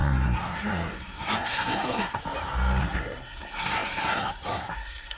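A person slurping noodles noisily in three bursts, with two short, low grunts of eating in between.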